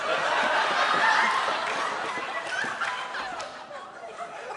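Theatre audience laughing, swelling about a second in and then slowly dying away.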